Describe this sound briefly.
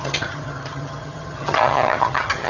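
Small plastic clicks and taps as a screwdriver pries open the snap-fit plastic case of a wireless PIR motion sensor.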